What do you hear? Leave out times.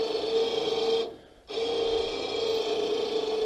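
Harbor Freight 2,500 lb 12-volt electric winch on a pickup-mounted crane hoisting a log.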